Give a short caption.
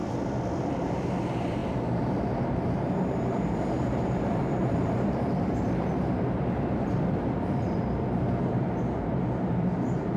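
Singapore MRT Circle Line train running through a tunnel, heard from inside the carriage by the doors: a steady, loud rumble of wheels and running gear under a low hum.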